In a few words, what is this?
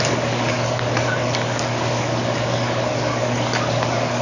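plastic bag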